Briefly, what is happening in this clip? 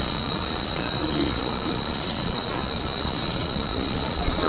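Night insects chirping outdoors in a steady, continuous high-pitched chorus.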